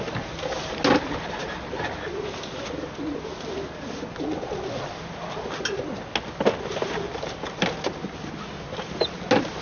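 Racing pigeons cooing in the loft, with several sharp knocks and clicks, the loudest about half a second in and a cluster in the second half.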